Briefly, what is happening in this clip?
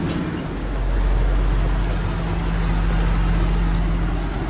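Diesel railcar engine idling with a steady low hum while the train stands at the platform.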